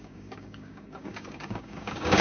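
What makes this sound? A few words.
toy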